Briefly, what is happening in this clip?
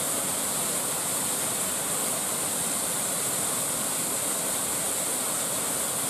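Sakura Falls pouring: a steady, unbroken rush of white water.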